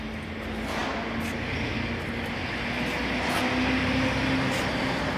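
Steady mechanical rumble with a hum, typical of machinery running in a workshop, with a few faint clicks or knocks.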